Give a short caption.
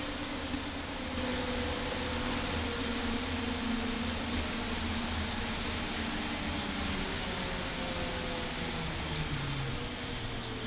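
Cabin sound of a 2012 Nova LFS city bus under way on wet road.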